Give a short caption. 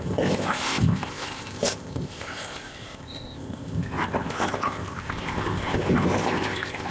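Wind-driven chop slapping and splashing against a fishing kayak's hull, with irregular knocks.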